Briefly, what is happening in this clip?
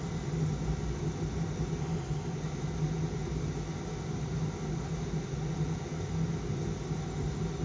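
Hot air rework station blowing steadily beneath a circuit board: a constant low fan hum with an even airy hiss, heating the solder to reflow a connector into place.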